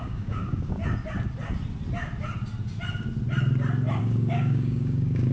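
A dog barking repeatedly in quick runs of short barks, over a steady low hum that grows louder in the second half.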